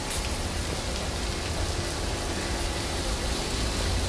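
Automatic train wash plant running: water jets spraying and the rotating roof brush working against the metro car, a steady rain-like hiss over a low, steady hum.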